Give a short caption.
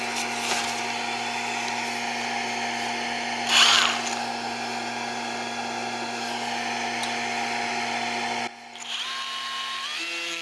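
A DeWalt 20V cordless die grinder with a small burr carves the bowl of a spoon into dry apple wood.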